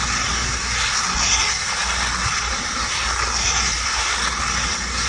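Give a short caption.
Tractor engine running steadily as its trailed baler-wrapper works a haylage bale, wrapping it in plastic film: a constant low hum under a broad hiss.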